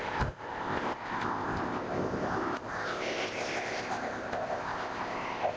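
Steady rush of interstate traffic passing at highway speed, with a faint steady hum joining about four and a half seconds in.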